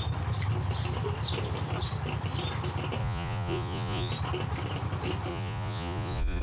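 Outdoor ambience of many short bird-like chirps over a thin, steady high insect drone, with a faint low rumble beneath; the background changes abruptly about six seconds in.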